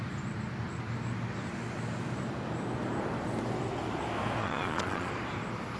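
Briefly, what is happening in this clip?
Outdoor ambience with a low steady rumble and faint voices.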